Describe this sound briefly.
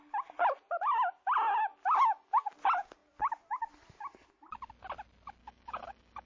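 Guinea pig whining.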